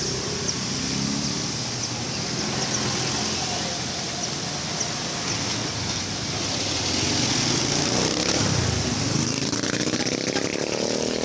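Street traffic noise, with a motorbike engine running up in pitch over the last couple of seconds. A few short, high chirps sound in the first half.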